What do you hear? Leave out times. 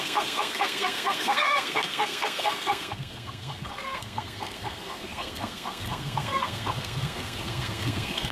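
Chickens clucking in quick repeated calls through most of the stretch.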